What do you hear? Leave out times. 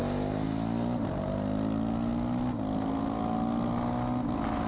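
KTM motorcycle engine, heard from the rider's position, accelerating through the gears several times: the revs climb and drop back at each upshift, with steadier cruising stretches in between. Wind rushes over the microphone throughout.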